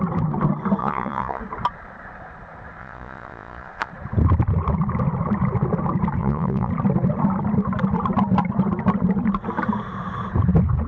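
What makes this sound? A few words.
underwater bubbles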